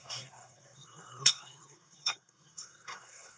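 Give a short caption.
Scattered metallic clinks and knocks of hand tools working on an engine as the crankshaft pulley is turned by hand to bring the engine to top dead centre.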